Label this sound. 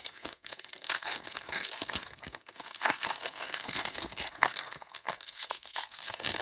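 foil wrapper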